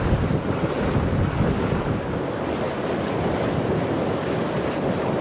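Steady rush of wind buffeting the microphone over water washing along the hull of a tour boat under way.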